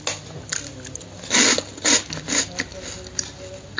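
A crisp barnyard-millet rusk cracking and crumbling as it is broken apart by hand: a few short, dry crunches, the loudest about one and a half seconds in.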